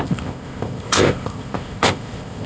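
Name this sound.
card holder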